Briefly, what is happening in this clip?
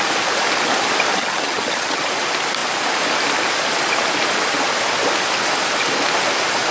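Heavy rain falling steadily on a leafy forest canopy, an even hiss of water.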